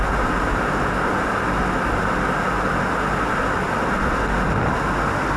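Steady low rumbling background noise in a kitchen while a cooking pan is on a low flame, with a brief louder rustle about four and a half seconds in as loose boiled chana daal stuffing slides from a plate into the pan.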